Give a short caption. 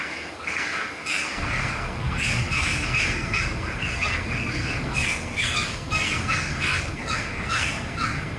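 Tomato and onion sauce sizzling and spitting in a frying pan: a faint, steady crackle of many small pops.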